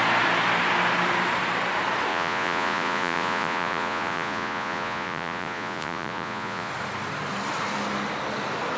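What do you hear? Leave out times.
Street traffic.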